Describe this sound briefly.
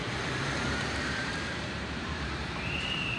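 Steady city street traffic: car and van engines running and tyres on the road.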